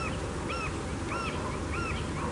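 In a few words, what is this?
toucan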